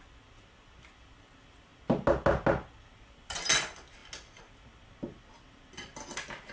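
Rigid plastic card holders clacking against each other and the table as they are handled: a quick run of four sharp clacks, then a short scraping rattle, with a few light taps near the end.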